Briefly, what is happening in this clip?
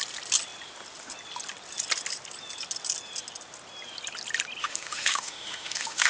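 Hands washing in shallow water: irregular splashes and drips as water is scooped, rubbed between the palms and runs off the fingers.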